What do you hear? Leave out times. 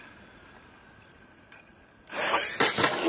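RC monster truck driving hard toward the microphone.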